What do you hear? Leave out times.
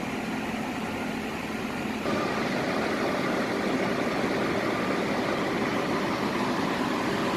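Semi truck's diesel engine running steadily, heard from inside the cab.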